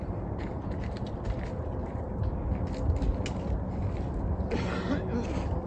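Wind noise on the camera microphone, a steady low rumble, with a few faint clicks scattered through it.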